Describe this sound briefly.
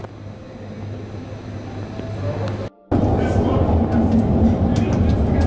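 An REM Alstom Metropolis electric light-metro train running along the track, heard from inside: a loud, steady low rumble and motor hum with scattered light clicks from the rails.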